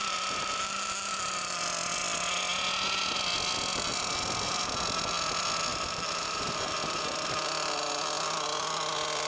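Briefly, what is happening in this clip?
SH .31 gasoline engine in a 1/8-scale RC truggy, a small two-stroke, running.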